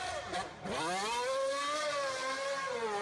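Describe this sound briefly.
Formula One car engine revving hard and unevenly while the car spins donuts, its pitch rising and falling over and over.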